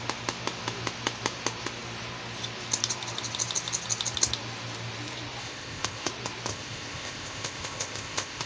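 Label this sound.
fingernail tapping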